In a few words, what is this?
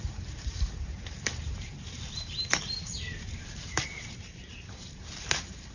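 plant stems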